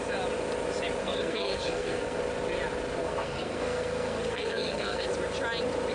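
Steady mechanical hum, with faint, indistinct conversation over it.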